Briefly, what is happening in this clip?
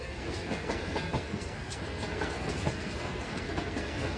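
Freight train wagons rolling past at close range, a steady rumble of wheels on rail with a clickety-clack of wheels over rail joints.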